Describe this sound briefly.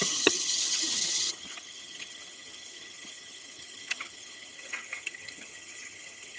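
Curry hissing and bubbling in a clay pot as a wooden spoon stirs it, knocking against the pot several times.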